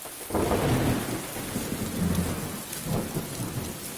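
Thunder rolling in several deep swells over a steady hiss of rain.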